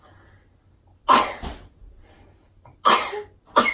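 A young child coughing: one cough about a second in, then two more close together near the end.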